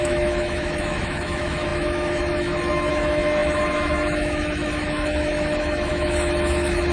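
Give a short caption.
Steady electrical hum of running machinery: two constant tones over a low, even drone.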